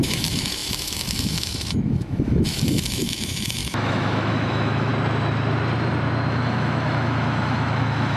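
Electric arc welding crackling and hissing in two stretches, then after a cut about three and a half seconds in, a tank engine running with a steady deep drone as the tank drives over dirt.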